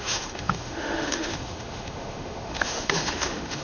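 Dry grass and brush rustling and crackling with a few scattered snaps, as someone moves through it.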